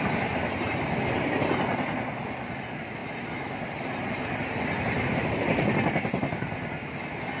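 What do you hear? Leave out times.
Electric-hauled passenger train of AC chair cars running through the station at speed: a continuous rush of wheel and rail noise as the coaches pass.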